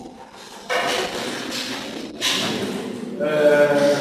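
Speech only: a voice speaking in a classroom, starting about a second in after a brief lull.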